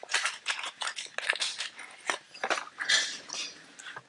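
Small plastic clicks and rustles, irregular and close, from hands handling a microSD card and its plastic SD card adapter.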